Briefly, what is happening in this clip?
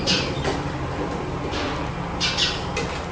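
Sparrows chirping: scattered short chirps that slide downward in pitch, mixed with a few harsher, noisier calls, over a steady low hum.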